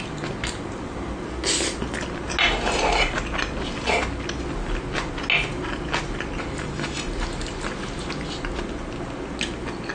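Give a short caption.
Close-miked eating: a wooden spoon scraping and knocking against a bowl as rice is scooped, with chewing in between.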